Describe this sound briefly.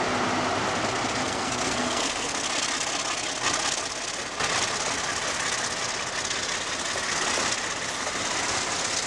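Loaded coal hopper wagons of a freight train rolling past at close range: a steady rolling noise of steel wheels on rail.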